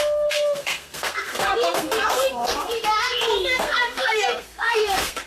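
Children's excited voices: a long drawn-out exclamation at the start, then rapid squeals and calls, mixed with a flurry of sharp hand claps and slaps.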